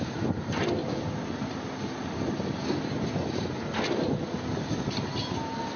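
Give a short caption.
Concrete pump truck running steadily while pumping concrete.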